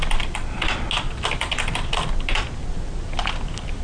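Computer keyboard typing: a fast, irregular run of keystrokes that thins out after about two and a half seconds, with a few more taps near the end.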